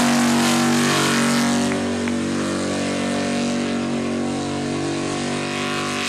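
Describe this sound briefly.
V8 Holden VB/VC Commodore doing a burnout: the engine is held at high revs, steady in pitch with short dips now and then, over the hiss of the spinning rear tyres.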